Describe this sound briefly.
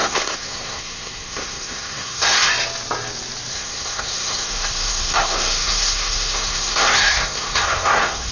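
Frozen mixed vegetables and broccoli sizzling in oil on the steel top of a Blackstone griddle, a steady hiss, with a metal spatula scraping and tapping on the steel several times as it stirs them.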